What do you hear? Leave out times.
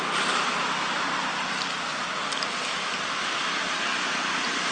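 Steady rushing outdoor background noise that slowly fades.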